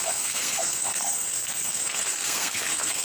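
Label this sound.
forest ambience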